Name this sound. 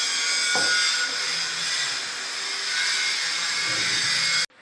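power tool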